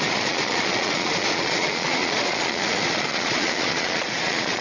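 Steady rushing-water background noise of an indoor water park, with a single click about four seconds in, after which the noise drops slightly.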